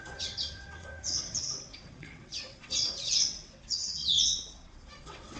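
Domestic canaries chirping in their cages: short, high, falling chirps in small clusters about once a second, loudest about three and a half seconds in.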